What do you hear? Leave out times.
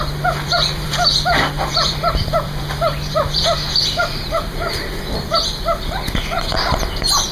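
Golden pheasant hens and chicks calling: a long, steady run of short, rapid peeps and soft clucks in quick series.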